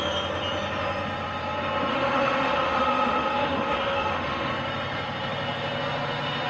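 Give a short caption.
Direct Rail Services Class 68 diesel-electric locomotive, with its Caterpillar V16 diesel, running past as it hauls empty intermodal container flat wagons, the engine note over the rumble and clatter of the wagons.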